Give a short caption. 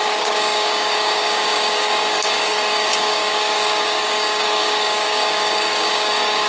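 Steady electrical whine of several fixed tones over a hiss.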